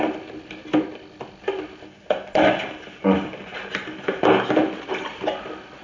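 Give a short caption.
Small cardboard retail box being worked open by hand: cardboard rubbing and scraping as the inner tray slides out, with a few sharp knocks or snaps.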